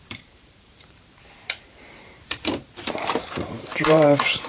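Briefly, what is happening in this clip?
A screwdriver and hands working on an Amiga 600's plastic case: scattered light clicks and knocks as screws are undone and the case is handled.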